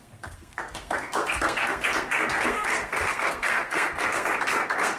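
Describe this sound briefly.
Audience applause: a few scattered claps.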